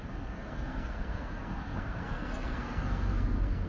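Street traffic noise: a steady low rumble of cars on nearby roads that swells a little about three seconds in.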